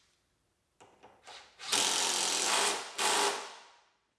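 A power tool runs a bolt down in two bursts, a longer run of about a second and then a shorter one, after a few light clicks.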